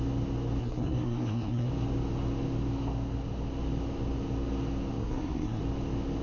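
A steady low hum with an even hiss over it, unchanging in level.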